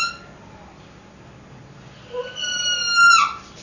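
Whiteboard marker squeaking as it draws a curve on the board: a high, steady squeal that ends just after the start, then a second squeal of about a second, starting about two and a half seconds in.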